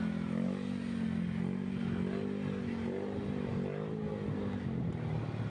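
Motorcycle engine running under way, its pitch wavering gently with the throttle and dropping lower about four and a half seconds in as it eases off.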